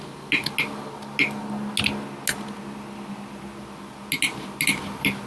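Scattered, irregular clicks from a computer mouse and keyboard keys, with a faint steady low hum underneath.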